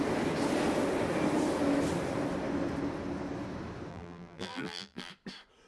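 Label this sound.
rushing noise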